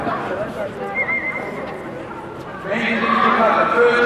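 A man's voice over a public-address microphone in a large hall, dropping away about a second in and picking up again near the end.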